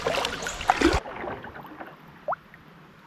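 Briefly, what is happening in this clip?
Kayak paddling in rain: a paddle dipping and splashing, water sloshing against the kayak, and many small sharp taps of raindrops.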